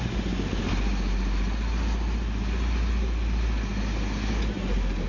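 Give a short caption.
Heavy diesel engines of concrete mixer trucks and site machinery running steadily, with a few knocks and clanks.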